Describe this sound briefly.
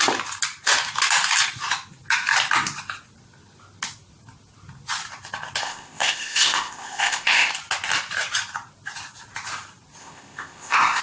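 Crinkling and rustling of a small raisin packet being handled and shaken out, in two spells.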